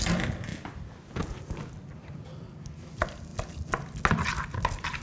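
A fork clicking and tapping against a glass mixing bowl in short, irregular strokes, starting about three seconds in, as spinach is stirred into a thick squash filling.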